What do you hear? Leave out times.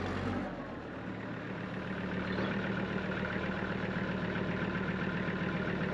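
Kubota M5700 tractor's diesel engine running steadily while its front loader works, lifting a sawn timber.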